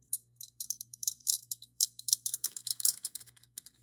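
Metal binder clips clicking and clinking against each other and the pens as they are handled and put down in a pencil case: a rapid, irregular run of small sharp clicks.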